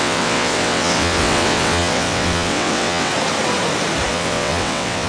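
Waterfall's water pouring and splashing in a steady, even rush, easing slightly near the end.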